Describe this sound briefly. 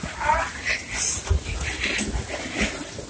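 Footsteps and handling noise from a camera carried at a brisk walk: irregular low thumps.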